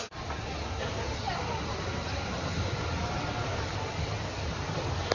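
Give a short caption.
Outdoor street ambience: indistinct voices and a steady low rumble.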